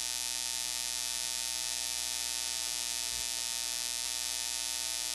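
Steady electrical mains hum with many even overtones and a faint hiss, unchanging throughout.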